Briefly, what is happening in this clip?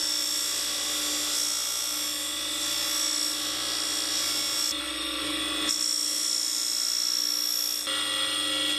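Steel screwdriver shaft wet-sanded by hand on sandpaper, a run of rubbing strokes.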